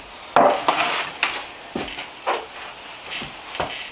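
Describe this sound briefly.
A wooden spoon stirring thick eggnog in an earthenware pitcher, giving irregular light knocks and clicks against the pot.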